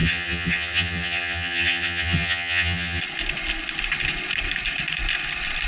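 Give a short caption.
Underwater reef ambience heard through a submerged camera: a steady, dense crackling of tiny clicks.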